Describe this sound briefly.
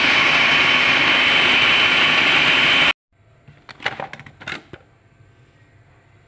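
Electric food chopper running steadily at full speed, grinding fried gram-flour fritters into coarse boondi-like crumbs.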